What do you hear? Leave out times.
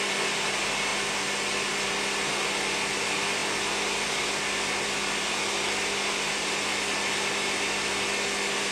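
Electric hand blender with its chopper bowl attachment running steadily at one speed, blending a thick plant-based cheese spread until creamy.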